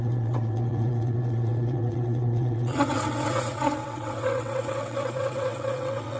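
WEN 3962 10-inch bandsaw running with a steady motor hum; about three seconds in, the blade begins cutting a strip of wood and the sound turns louder and rougher.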